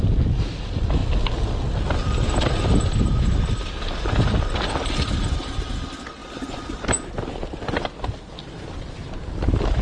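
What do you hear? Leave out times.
Cyclocross bike ridden over a dirt trail: heavy wind rumble on the microphone that swells and fades, tyres rolling over dirt and pine needles, and frequent short rattles and knocks from the bike going over bumps.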